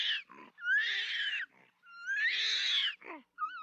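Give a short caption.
Animal calls in three separate stretches: first a run of short calls that rise and fall in pitch.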